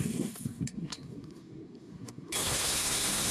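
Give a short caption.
An angle grinder with a cut-off wheel cutting through a Ford Ranger's steel frame rail, with a loud, steady grinding hiss.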